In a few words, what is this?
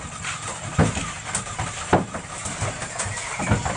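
durian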